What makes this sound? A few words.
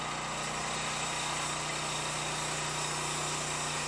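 sawmill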